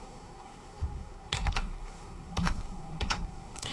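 Typing on a computer keyboard: about half a dozen separate keystrokes, scattered in small clusters through the second half.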